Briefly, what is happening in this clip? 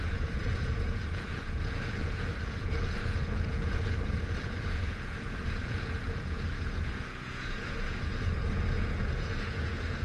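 Motorcycle engine running steadily while riding, with wind rushing over the bike-mounted microphone.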